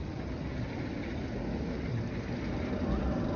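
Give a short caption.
Roller coaster car rumbling along its track, growing gradually louder as it approaches.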